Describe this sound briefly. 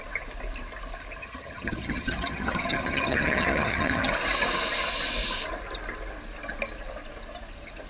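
Scuba diver breathing through a regulator underwater.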